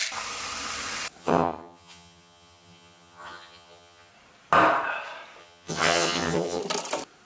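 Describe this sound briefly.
Kitchen handling sounds.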